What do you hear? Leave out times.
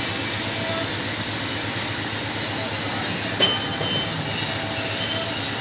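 Electric bread slicer running, its motor and blade frame making a steady rattling hum.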